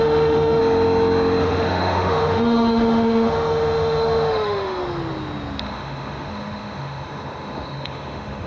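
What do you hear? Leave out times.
Blade 450 X electric RC helicopter in flight, its motor and rotor giving a steady whine that holds one pitch for most of the time.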